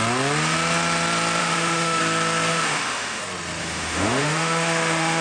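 Makita 23cc brush cutter engine running smoothly on test and being revved twice: each time the pitch rises quickly from idle, holds for a couple of seconds, then drops back to idle.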